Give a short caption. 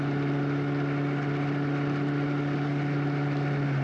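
A vehicle engine drones at road speed over a steady rushing noise.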